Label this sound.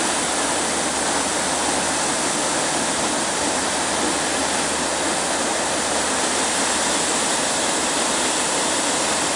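rushing water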